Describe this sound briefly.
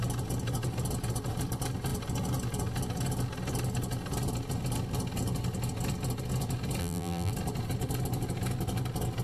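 Chevrolet C3 Corvette's V8 running through side-exit exhaust pipes, a steady loud idle.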